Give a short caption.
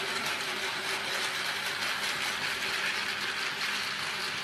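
Tomy Plarail battery-powered toy trains running on plastic track: a steady hum from the small motors and gearing under a continuous rattle and clatter of the plastic wheels and wagons on the track.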